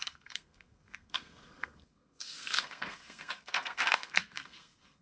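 Pages of a paper catalog being flipped and rustling under a hand, as a series of soft rustles that grow louder in the middle.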